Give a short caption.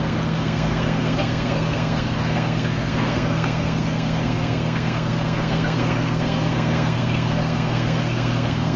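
Steady hum and water trickling from reef aquarium pumps and filtration.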